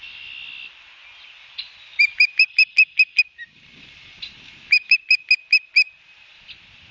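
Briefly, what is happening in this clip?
Osprey calling.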